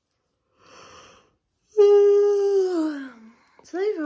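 A woman yawning: a breathy intake, then a loud drawn-out voiced 'aaah' that slides down in pitch as it fades.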